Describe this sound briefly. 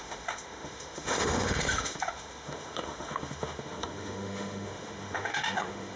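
Pet budgies scrabbling on a hanging straw-and-sisal toy.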